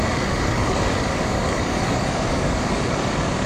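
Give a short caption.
Dual-sport adventure motorcycle underway at a steady pace: a steady drone of engine and wind noise with a faint constant whine.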